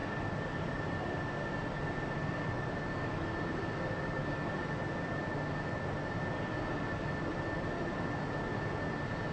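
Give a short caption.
Fuzhou Metro Line 4 train running through a tunnel: a steady rumble of wheels on rail with a constant high whine.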